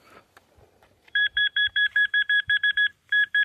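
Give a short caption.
Handheld metal-detector pinpointer beeping: a few separate short beeps.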